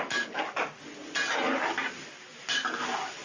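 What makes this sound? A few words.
wok stirring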